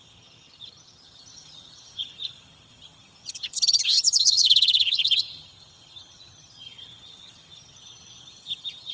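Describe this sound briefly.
A songbird singing.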